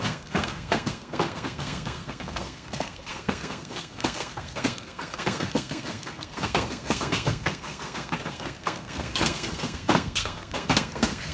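Large hailstones pelting down in a dense, irregular clatter of hard impacts, with a few louder strikes around nine and a half seconds in.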